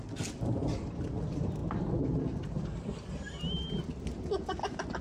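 Thunder rumbling low and rolling on, with rain falling. A short high chirp sounds about three and a half seconds in, and a quick run of sharp clicks comes near the end.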